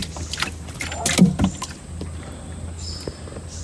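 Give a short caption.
Gill net being hauled in over the side of a wooden boat and a meshed fish worked free.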